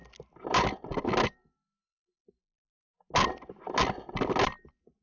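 Shotgun fired three times in quick succession at doves, then three times more about three seconds later: each shot a sharp, loud blast with a short tail.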